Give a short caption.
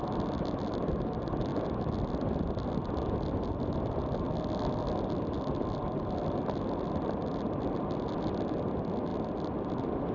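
Steady, loud wind rushing over an action camera's microphone on a road bike coasting downhill at about 40–55 km/h.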